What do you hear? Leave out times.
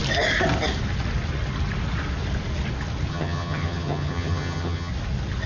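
Sea water sloshing and splashing around people floating in the water, over a steady low rumble of waves.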